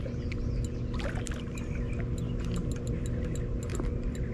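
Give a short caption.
Outdoor riverside ambience: a steady low rumble of moving air and water with a faint steady hum.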